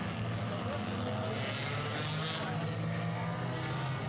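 A pack of compact Tuner-class race cars running together on a short oval, a steady drone of many small engines whose note rises slightly partway through.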